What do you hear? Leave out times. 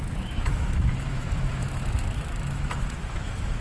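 Riding a bicycle: a steady low rumble of wind on the microphone and tyres on the road, with a few faint clicks and rattles.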